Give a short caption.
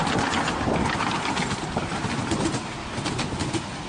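Ride-on miniature steam railway train running along its track: steady rolling noise with many quick clicks of the wheels over the rail joints.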